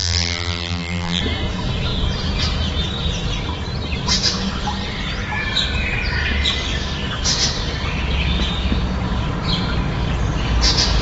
Piazza della Pace, Sassoleone BO, Italy - Sassoleone backyard ambience
Backyard ambience in a rainy day, recorded with a Sony PCM-M10
24 April 2019, 16:00